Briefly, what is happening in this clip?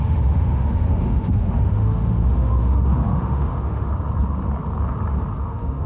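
A motor vehicle passing.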